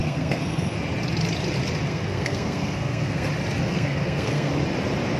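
Road traffic noise: a motor vehicle's engine running steadily, a low hum with a slight wavering in pitch.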